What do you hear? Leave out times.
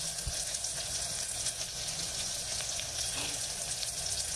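Hot oil sizzling steadily in a clay pot around ground onion-tomato paste just poured onto fried mustard seeds, garlic and curry leaves for a fish curry base.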